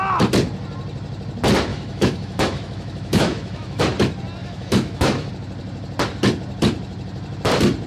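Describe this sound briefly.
Fireworks going off in rapid succession.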